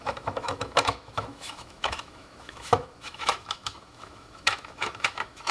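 Irregular sharp clicks and taps as hands close and handle the cover of an Icy Dock MB882HX-1SB 2.5-inch SSD adapter enclosure, the loudest click about two and a half seconds in.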